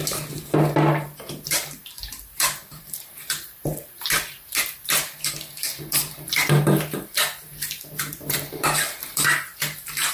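Wet ricotta, still holding its liquid, being mashed in a stainless steel bowl: irregular wet squishes with the utensil clicking and scraping against the metal.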